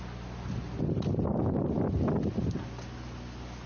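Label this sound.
wind noise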